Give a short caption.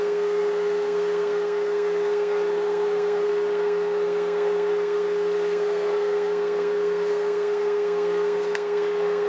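A 1.5 HP Penn State Industries dust collector running steadily with a strong, even impeller whine and hum.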